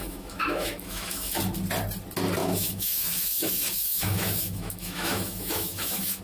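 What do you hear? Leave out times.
Gloved hands rubbing and pressing ceramic wall tiles into fresh tile adhesive: irregular scuffs with soft knocks.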